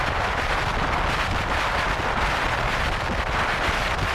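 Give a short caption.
Steady wind rushing over the microphone of a camera on a moving car, with road and tyre noise underneath.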